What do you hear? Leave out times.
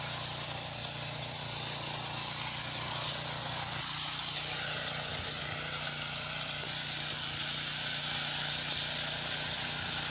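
Small engine of an MH610 power weeder running steadily under load as its rotary tines churn through soil.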